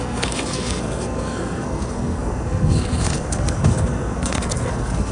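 A sheet of paper is handled close to the microphone: short rustles and two soft bumps about two and a half and three and a half seconds in, over a steady low rumble of background noise.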